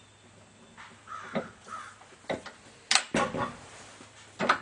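Melling timing gear being pressed onto the nose of a Willys L-head camshaft in a press. Starting about a second in, a series of harsh, rasping creaks and sharp metallic clunks, the loudest just past the middle and a last one near the end.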